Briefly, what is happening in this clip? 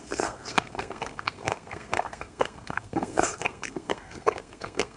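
Close-miked biting and chewing of wild raspberries pulled off wooden skewers: a dense run of small wet clicks, with several louder bites spread through.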